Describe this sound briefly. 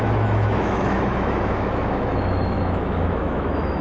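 Steady road traffic on a multi-lane city avenue, with cars passing by and the hiss of their tyres.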